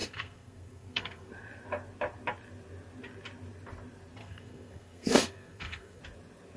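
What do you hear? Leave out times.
3D-printed plastic parts clicking and tapping as they are handled and set down on a printer bed: irregular light clicks.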